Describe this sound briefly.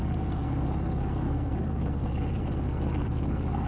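Motorcycle engines running steadily at a constant cruising speed during a group ride.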